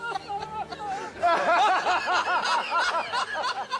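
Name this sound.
laughter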